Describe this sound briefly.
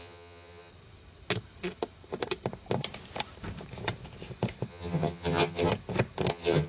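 Screwdriver undoing the four small mounting screws of a wall-mounted socket plate: a long run of small irregular clicks and scrapes of metal on metal and plastic, with a few sharper clicks standing out.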